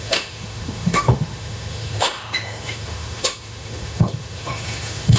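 Badminton rally: rackets striking the shuttlecock in sharp clicks about once a second, six hits back and forth, the last two loudest.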